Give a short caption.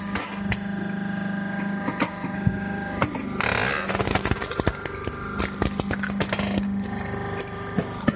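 Homemade firewood processor running: a steady machine hum under a clatter of knocks and clicks from wood and metal parts as rounds are split.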